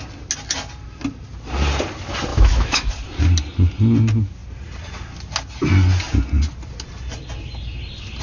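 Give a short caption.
Irregular metallic clicks and scrapes of a hooked pry tool catching and slipping on the old rear transmission (extension housing) seal of a Toyota Tundra as it is worked to pull the seal out, with a few short grunts.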